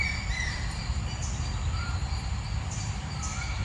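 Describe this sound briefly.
Outdoor ambience.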